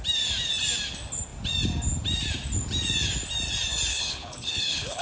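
A bird calling over and over, about two short calls a second, each dipping in pitch at its end, over a faint low rumble of wind or handling noise on the microphone.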